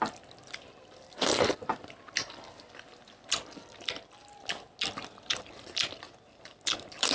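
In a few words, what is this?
chewing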